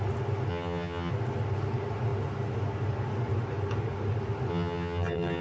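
Steady hiss of prunes and onions simmering in a little water in a frying pan on a gas stove. About five seconds in, a short clatter as a glass lid is set on the pan.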